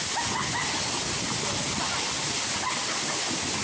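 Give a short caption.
A strong waterfall pouring over rock into a pool: a steady, unbroken rush of falling water.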